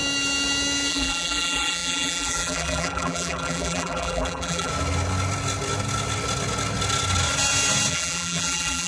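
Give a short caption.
A handheld rotary tool spins steadily as the spindle of a homemade CNC engraver while its bit cuts into a clear plastic sheet. A high cutting hiss swells and fades as the stepper motors move the table through the lettering.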